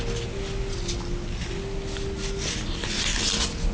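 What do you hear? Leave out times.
Kinesiology tape being applied to bare skin: backing paper peeled and torn off the tape, and strips rubbed down onto the back by hand.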